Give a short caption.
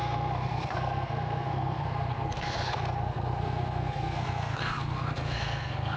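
Yamaha MT-09 motorcycle's three-cylinder engine running steadily under way.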